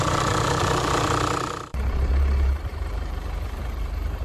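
Diesel 4x4 engine idling close by, a steady drone with a high whine over it. About two seconds in it cuts off abruptly, and a fainter low rumble follows from the Mitsubishi Pajero's 3.2 diesel.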